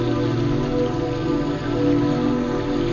Gladbach, Mönchengladbach, Deutschland - mönchengladbach, alter markt, city church
Inside the old city church. The sound of evening bells coming from outside into the church hall accompanied by water sounds and finally a tune played on a bottle glass instrument.
soundmap nrw - social ambiences, art places and topographic field recordings